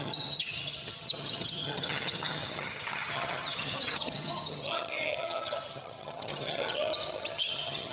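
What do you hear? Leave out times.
Live game sound of a basketball game in a gym: the ball bouncing on the court now and then, under players and spectators talking and calling out.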